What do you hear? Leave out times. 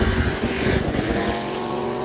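Lifted truck's engine revving hard through a tyre-smoking burnout, its pitch climbing and dropping.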